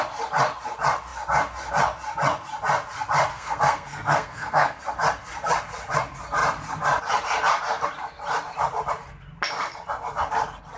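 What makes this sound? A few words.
hand saw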